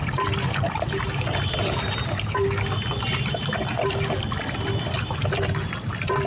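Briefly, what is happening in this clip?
Water trickling from a plastic bottle into a metal pot while a handful of live snails is scrubbed by hand in it, the shells clicking and clattering against each other and the pot.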